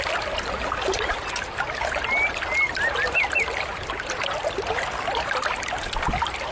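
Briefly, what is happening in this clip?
Stream water running steadily.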